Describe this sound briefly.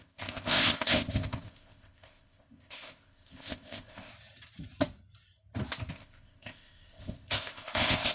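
Woven panel of an old bathroom shelf being ripped off its frame by hand: irregular bursts of crackling and tearing, with handling knocks as the shelf is turned.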